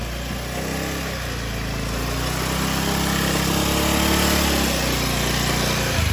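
A Honda motor scooter's engine running at low speed as the scooter is ridden slowly in through a gate; it starts abruptly, grows a little louder, and cuts off suddenly near the end.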